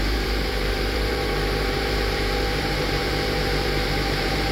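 2002 Mazda Protege's 2.0-litre four-cylinder engine idling steadily, still warming up after a cold start.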